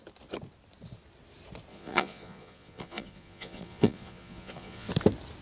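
Glide 'n Go XR power lift seat being folded down for stowing: a handful of separate clicks and knocks from its parts, the loudest about one and a half seconds in and a quick pair near the end.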